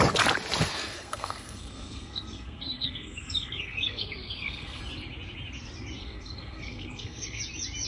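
Small birds chirping and twittering, faint, over a low steady background noise. A few brief handling noises come in the first second or so.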